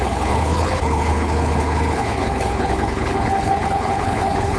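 Truck engine running steadily at idle, a constant low hum.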